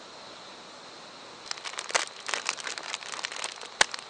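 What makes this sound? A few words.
plastic packaging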